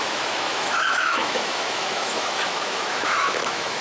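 A cockerel held down for caponizing surgery without anesthetic gives two short squawks, one about a second in and another a little after three seconds.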